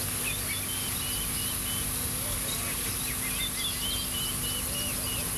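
Birds chirping and trilling repeatedly over a steady high hiss and low rumble of outdoor ambience.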